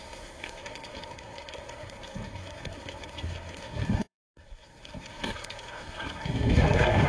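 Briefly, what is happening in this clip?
Underwater sound of rushing bubbles over a steady watery hiss.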